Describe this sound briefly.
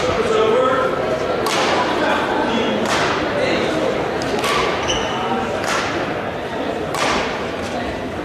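Badminton rackets striking shuttlecocks, irregular sharp hits echoing around a large sports hall, with a few heavier thuds among them and indistinct voices underneath.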